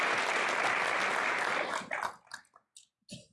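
Audience applauding. The clapping dies away about two seconds in, leaving a few last scattered claps.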